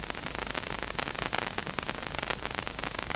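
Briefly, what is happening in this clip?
Continuous crackling rustle over a steady hiss.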